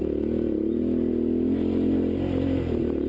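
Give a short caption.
Honda dirt bike engine running steadily under load on a rough, rocky trail climb, its pitch rising and falling with the throttle.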